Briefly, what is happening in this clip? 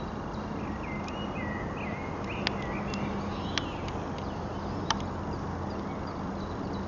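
Small songbird singing in short, varied chirping and warbling phrases, over a steady low hum, with a few sharp ticks.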